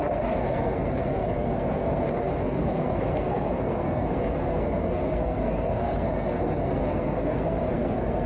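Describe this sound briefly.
Steady rush of fast-flowing river water running along the bank.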